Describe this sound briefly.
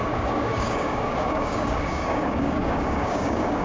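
MTR Tseung Kwan O line M-train heard from inside the carriage, running at speed through the tunnel under the harbour between Quarry Bay and Yau Tong.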